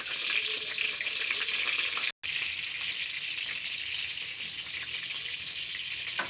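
Brinjal (eggplant) wedges frying in hot mustard oil, a steady crackling sizzle. The sound cuts out for an instant about two seconds in, then carries on a little quieter, with one small click near the end.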